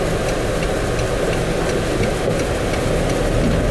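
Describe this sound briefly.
Car cabin noise: a low, steady engine idle while stopped in traffic.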